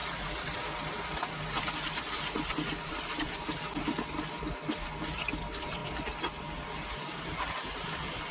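Chopped vegetables with tomato sauce sizzling in a nonstick frying pan while a spatula stirs them: a steady frying hiss with scattered crackles, and one sharp tap about six and a half seconds in.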